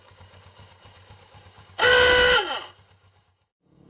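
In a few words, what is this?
motorcycle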